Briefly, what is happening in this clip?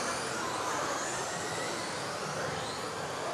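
Several electric RC off-road buggies racing on an indoor track: the high whines of their motors rise and fall as they speed up and brake, over a steady din that echoes around the sports hall.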